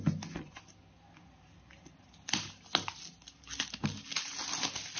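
Plastic wrapper on a smartphone box crinkling as it is handled, in short bursts from about halfway in.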